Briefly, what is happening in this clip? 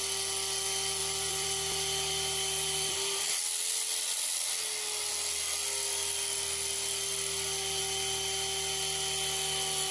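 A machine's electric motor running with a steady whine.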